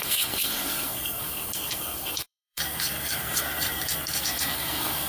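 Small metal gas-burner parts clicking and tapping against one another as they are handled and fitted together. There are a few light clicks at first, then a quicker run of ticks in the second half, over a low steady hum. The sound cuts out briefly near the middle.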